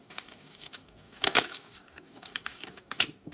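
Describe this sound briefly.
A deck of tarot cards being shuffled by hand.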